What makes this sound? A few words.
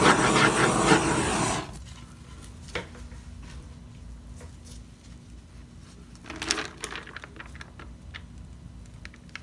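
torch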